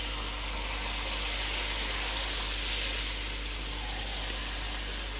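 Jalebi batter sizzling as it fries in hot oil in a frying pan, a steady hiss.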